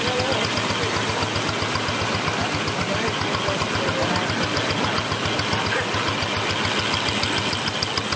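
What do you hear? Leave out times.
Small motorcycle engine running steadily with an even, rapid pulse, carrying a sidecar tricycle through floodwater.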